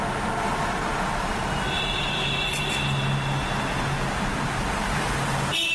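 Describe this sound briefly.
Car horns tooting in a road tunnel, several short honks from different cars over a steady roar of traffic and tyre noise.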